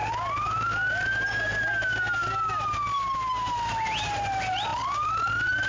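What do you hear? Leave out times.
Emergency-vehicle siren wailing in a slow cycle: a quick rise in pitch.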